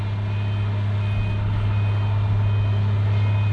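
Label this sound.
diesel locomotive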